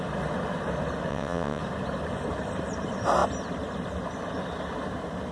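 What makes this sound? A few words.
motorboat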